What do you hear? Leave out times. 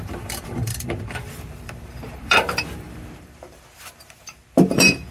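Light metallic clicks and clinks from gloved hands working an oxyfuel torch under a steam locomotive tender.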